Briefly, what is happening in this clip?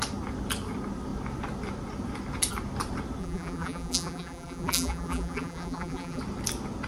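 A person chewing crispy fried clams, with a dozen or so short, irregular crunches over a steady low hum.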